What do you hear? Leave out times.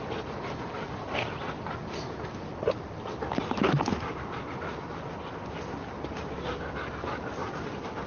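A shepherd dog panting steadily.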